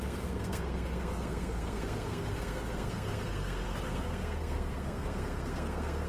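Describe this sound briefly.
Engine and road noise inside a work vehicle's cab as it drives.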